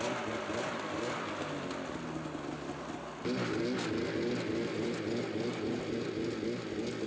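Arctic Cat Hardcore snowmobile's two-stroke engine running and being revved, its track spinning on the snow; the engine note wavers up and down and gets louder about three seconds in.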